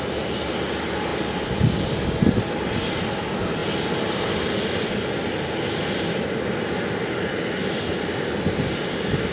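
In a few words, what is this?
jet engine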